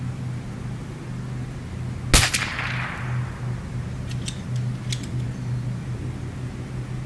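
A single shot from a Bergara B14R bolt-action .22LR rifle firing subsonic Eley Tenex match ammunition, a sharp crack with a short echoing tail. A few faint clicks follow about two seconds later, over a steady low hum.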